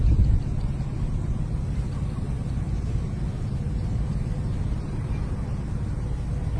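Wind buffeting the microphone: a steady low rumble that swells briefly about half a second in.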